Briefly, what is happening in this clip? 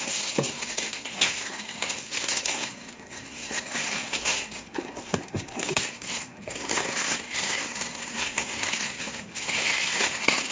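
Thin plastic shrink-wrap being peeled and torn off a cardboard box, crinkling and crackling in long stretches with short pauses between them.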